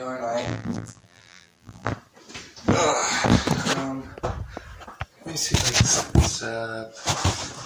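An indistinct voice in short snatches, with scattered clicks and knocks; a sharp knock about five and a half seconds in is the loudest sound.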